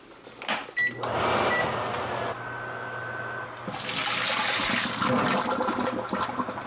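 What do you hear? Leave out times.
Water from a kitchen tap running into a saucepan holding eggs and into a stainless steel sink.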